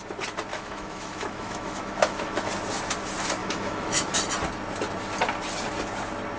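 Sheets of paper rustling and being leafed through by hand, with a few sharper clicks and knocks, over a steady hum inside an electric locomotive's cab.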